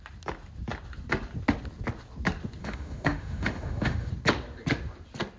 Sound effects > Human sounds and actions
Sound of Running Steps.